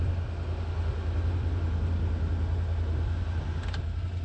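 Can-Am Defender engine idling as it warms up, with the cab heater's blower fan pushing air through the dash vents. About four seconds in the heater control is turned with a click and the fan's rushing drops.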